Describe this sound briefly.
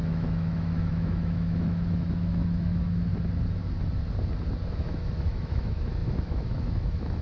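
Motorboat engine running steadily at towing speed, a low drone over the rush of wind on the microphone and churning wake water.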